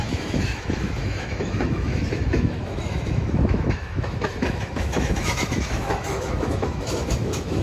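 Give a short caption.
Freight train cars rolling past: a tank car and covered hopper cars, their steel wheels clicking irregularly over rail joints with a steady rumble.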